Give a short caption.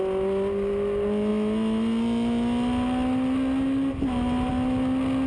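The Ford four-cylinder engine of a 1963 Lotus 23B sports racer, driven hard up a hill climb, heard from the open cockpit. Its pitch climbs under acceleration and drops back again and again at gear changes and when it slows for bends.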